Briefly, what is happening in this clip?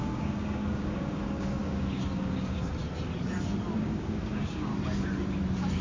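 A city bus driving along, heard from inside the cabin.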